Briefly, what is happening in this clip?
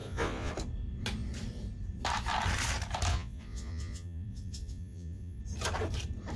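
Scattered sharp clicks and taps of a plastic cooling fan, its sheet-metal bracket and a screw being handled and fitted into a projector.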